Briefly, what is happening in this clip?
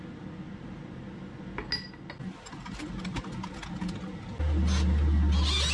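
Cordless drill boring into a steel square tube clamped in a vise.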